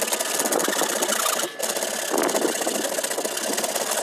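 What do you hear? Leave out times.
A hand file rasping back and forth over a stacked leather hammer handle, shaping the leather.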